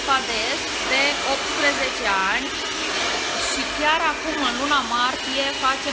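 Handheld hair dryer running steadily, blowing a section of long hair dry.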